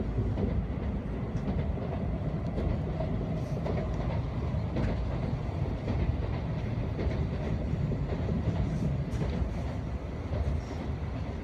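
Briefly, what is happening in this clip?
N700A Shinkansen train running, heard from inside the passenger car: a steady low rumble of wheels and running gear on the track.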